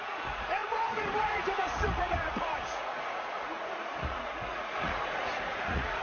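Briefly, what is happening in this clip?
Large arena crowd cheering and yelling loudly throughout, with several heavy thuds of bodies hitting the wrestling ring canvas.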